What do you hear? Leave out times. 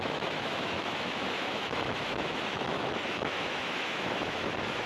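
Heavy air rush over the wing-mounted camera's microphone, with the high whine of the 100 N-class model jet turbine in flight.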